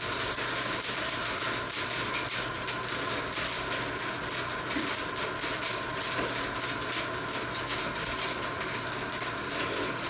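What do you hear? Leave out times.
Fat sizzling and crackling in a frying pan, with irregular sharp pops, over a faint steady hum.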